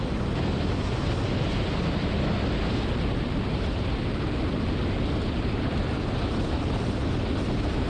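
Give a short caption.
Steady rush of wind across a hood-mounted camera's microphone, mixed with road and tyre noise from a Honda S2000 driving at an even road speed. No engine revving stands out.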